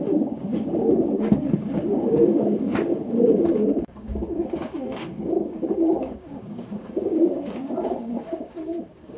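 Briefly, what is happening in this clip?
Racing pigeons cooing continuously, their overlapping coos filling the whole stretch, with scattered sharp clicks over them.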